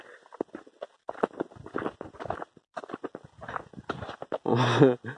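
Footsteps on a dirt path and the brush of leafy crop plants against the legs, as a series of irregular short steps and rustles.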